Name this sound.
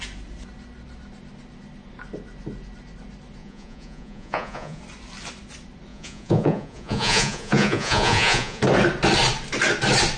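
card scraper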